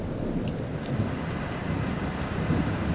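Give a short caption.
Steady low rumble under a soft hiss: a rain-and-thunder ambience.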